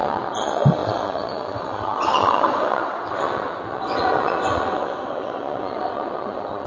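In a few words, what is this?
basketball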